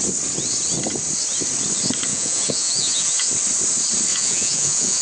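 Steady, high-pitched chorus of summer insects, with short bird chirps repeating over it and a few faint low knocks.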